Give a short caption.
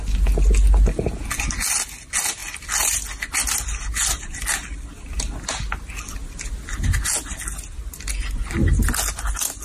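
A cat chewing a hard dried treat.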